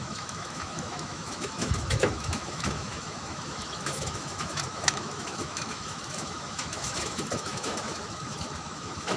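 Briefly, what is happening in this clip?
Steady low hiss and hum of outdoor background, with a faint steady tone and short sharp clicks or chirps now and then.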